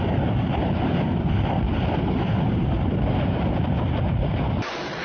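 BM-21 Grad multiple rocket launcher firing a salvo of 122 mm rockets: a loud, continuous rushing roar of rocket motors. Near the end it gives way abruptly to a thinner hiss like wind on the microphone.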